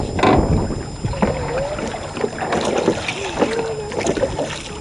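Oars working homemade one-sheet plywood rowing skiffs: scattered splashes and knocks of the oars, with water noise throughout.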